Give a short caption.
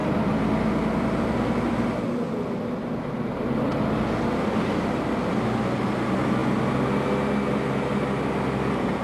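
Interior running noise of a Scania N94UA articulated city bus on the move: its diesel engine and driveline run steadily under road noise, with the engine pitch rising and falling several times as it pulls away and changes speed.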